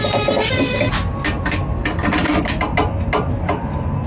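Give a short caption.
Angle grinder cutting teeth into a steel blade, its whine sliding down in pitch as the disc bites.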